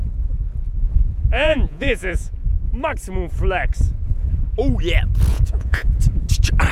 You're wellcome! First field-record on Sakhalin island. Udzhin Flow and ISAI.